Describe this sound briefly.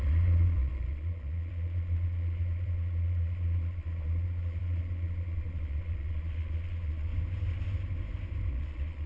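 Toyota Hilux driving along a gravel track: a steady low engine and road rumble.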